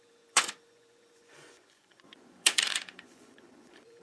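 Hard plastic LEGO pieces clicking and clattering as they are handled and moved: one sharp click about half a second in and a quick cluster of clicks near the end, over a faint steady hum.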